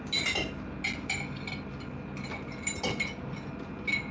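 A spoon clinking and scraping against a bowl: about a dozen light clinks at irregular intervals, each with a brief ring.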